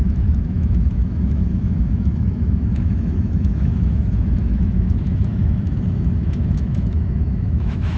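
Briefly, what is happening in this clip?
Steady low rumble inside the cabin of an Airbus A380 taxiing: engines at low thrust and the airframe and wheels rolling along the taxiway, heard through the fuselage.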